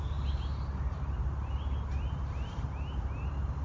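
A bird calling with a run of short chirps, each rising then falling, about two a second, over a steady low rumble.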